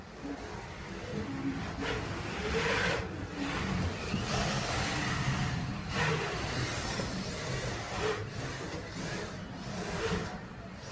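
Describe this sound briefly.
Electric radio-controlled drift cars running on a carpet track: motor whine rising and falling as they accelerate and slow, over the hiss of tyres sliding on the carpet, with a couple of sharp knocks.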